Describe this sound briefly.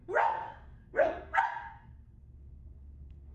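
A woman's voice giving three short, sobbing cries, each falling in pitch.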